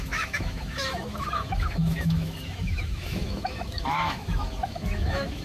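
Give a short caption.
Chickens clucking in a mixed flock of chickens, ducks and geese feeding together.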